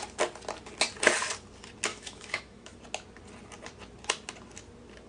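Hard clear plastic case of a diamond painting kit being pried open and handled: irregular plastic clicks and rustles, the loudest about a second in.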